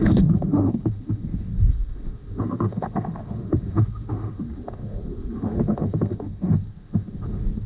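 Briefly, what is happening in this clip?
Muffled, low rumbling of river water heard by a camera submerged in its waterproof housing, with scattered knocks and clicks.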